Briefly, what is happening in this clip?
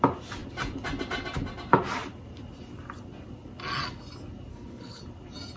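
Chef's knife chopping garlic on a plastic cutting board.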